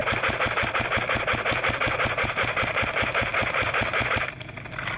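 Airsoft electric AK rifle (CYMA CM028 AEG) firing one long full-auto burst of about four seconds: a rapid, even string of shots that stops suddenly.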